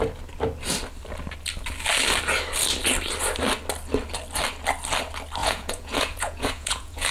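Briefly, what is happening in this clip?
Close-miked eating sounds: steady wet chewing and lip-smacking clicks from a mouthful of sundae hot pot.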